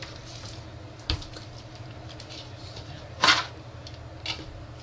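Chicken brine poured from a plastic bag through a fine mesh strainer into a foil pan: soft trickling with a few brief rustles and splashes, the loudest about three and a half seconds in, over a low steady hum.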